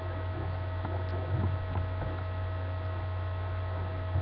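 Steady low electrical hum, with two faint clicks between one and a half and two seconds in.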